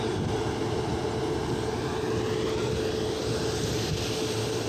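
Steady mechanical drone with a constant hum from the diesel generator sets of an LHB luggage-brake-and-generator power car running beside a standing train.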